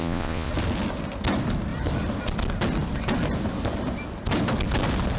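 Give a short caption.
Aerial firework shells bursting in a rapid barrage: dense, overlapping bangs and crackle, very loud.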